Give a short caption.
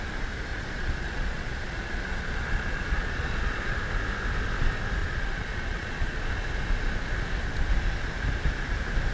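Steady engine and travel noise from a moving vehicle, with wind buffeting the microphone and a few sharp knocks or rattles.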